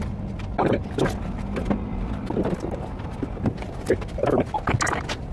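Irregular knocks and clinks of a wire oven rack loaded with glass bottles being lifted and handled on a wooden workbench, a dozen or so separate knocks spread unevenly.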